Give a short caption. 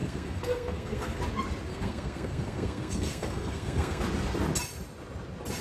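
Freight train's tank cars rolling past close by: a steady rumble of steel wheels on the rails, with scattered clicks and clanks from the wheels and couplers.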